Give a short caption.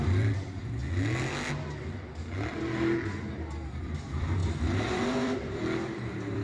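Monster truck engine revving hard, its pitch swinging up and down over and over as the throttle is blipped and held.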